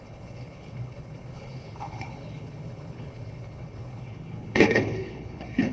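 Glass pan lid set down onto the rim of a non-stick wok of simmering curry: a loud clank with a short ring nearly five seconds in, then a lighter knock about a second later as it settles, over a steady low hum.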